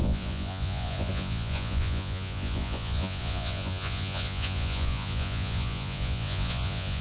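Charcoal crackling faintly with scattered small pops under meat grilling in a wire basket, after a brief louder rustle at the very start. A short high double chirp repeats about once a second over a low rumble.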